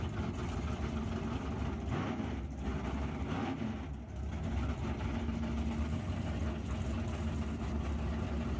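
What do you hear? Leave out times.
Nitrous Buick Regal drag car's engine idling loudly and steadily at the starting line.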